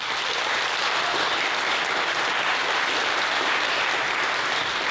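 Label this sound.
applause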